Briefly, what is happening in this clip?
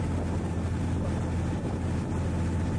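Passenger boat's engine running steadily at cruising speed, heard on board as a constant low hum.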